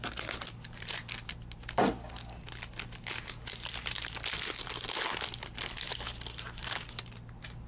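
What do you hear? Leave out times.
Foil wrapper of a 2020 Panini Elements football card pack being torn open and crinkled by hand, in several bursts of crackling with a few sharp clicks from the cards being handled.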